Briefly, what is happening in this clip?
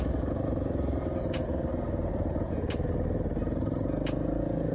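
Motorcycle engine running while under way, its note dipping and climbing again a few times as the revs change.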